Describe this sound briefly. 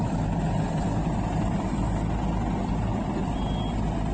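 Heavy diesel engine running steadily.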